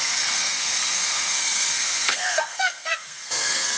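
Dyson V6 Absolute cordless handheld vacuum running with a steady rush of air and a thin high whine as it sucks up spilled sugar and rice. It cuts out for about a second after two and a half seconds and then starts again.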